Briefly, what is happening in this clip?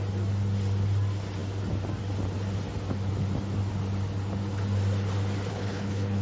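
A boat's engine running steadily under way with a low hum, over the rush of the wake churning past the hull.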